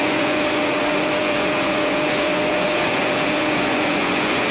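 Industrial rotary dryer running: a steady mechanical rushing noise from the turning drum and its drive, with a constant hum underneath.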